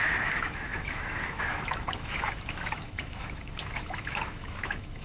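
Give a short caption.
Slushy broken sea ice and water sloshing and crackling as a harp seal pushes through it.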